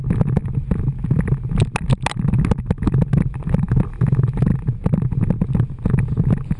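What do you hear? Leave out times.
Loud, rough rushing of wind buffeting the microphone and water splashing against a towed inflatable tube skimming over the sea, with frequent sharp knocks throughout.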